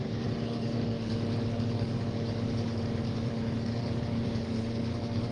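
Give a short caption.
Engine running steadily at an unchanging pitch, over a broad hiss.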